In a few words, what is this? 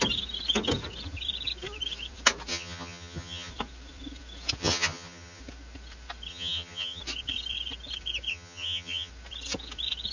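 chicks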